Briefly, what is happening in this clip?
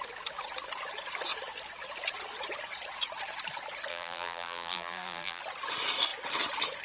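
Small forest stream trickling steadily.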